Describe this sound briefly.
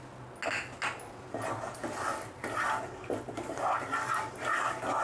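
A wooden spatula stirs and scrapes a thick masala gravy in a pan.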